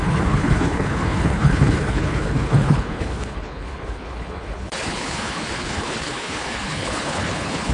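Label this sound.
wind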